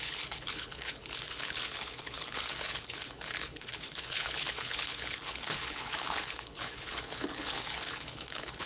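Clear plastic bags crinkling and crackling as a bundle of small zip-lock bags of diamond-painting drills is squeezed and pushed back into a larger plastic bag.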